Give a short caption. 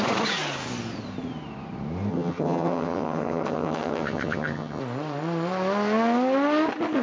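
Turbocharged inline-five engine of an Audi UrS4 drag car at full throttle off the line, its pitch climbing through each gear and dropping at every upshift.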